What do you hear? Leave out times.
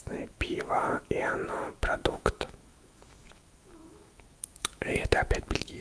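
A man whispering close to the microphone in several stretches with short pauses, with many soft clicks through it.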